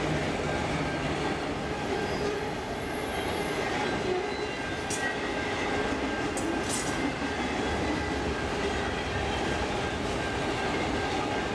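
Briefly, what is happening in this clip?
Horn of a CN GE ET44AC diesel-electric locomotive finishing a grade-crossing pattern.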